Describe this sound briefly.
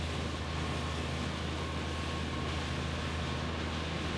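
A motorboat's engine running steadily under way.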